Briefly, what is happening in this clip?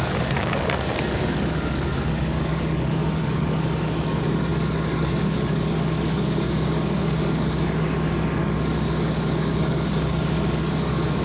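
Single-engine ultralight aircraft's engine and propeller droning steadily in flight, heard from inside the cockpit.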